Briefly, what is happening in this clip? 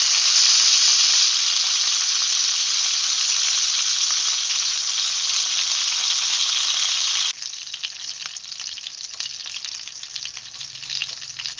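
Hot oil sizzling around a whole stuffed mullet frying in a pan.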